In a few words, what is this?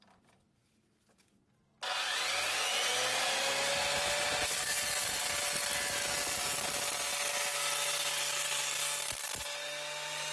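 thickness planer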